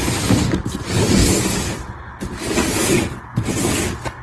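Cardboard product boxes being handled and slid against each other: a rustling, scraping hiss with a few light knocks.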